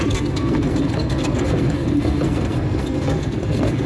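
A motor vehicle running steadily, heard as a continuous low rumble with scattered light clicks and rattles.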